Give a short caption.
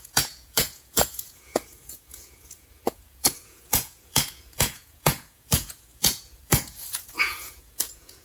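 Small hatchet chopping through a thin branch.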